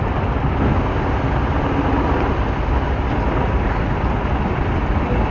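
Scania tanker truck's diesel engine running as the rig moves slowly past, heard as a steady, even low noise with outdoor background.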